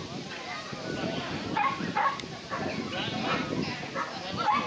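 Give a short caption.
A dog barking repeatedly in short, sharp barks, scattered through the whole stretch.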